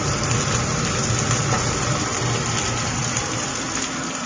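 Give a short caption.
Whole prawns frying in oil in a nonstick pan: a steady sizzle over a low hum.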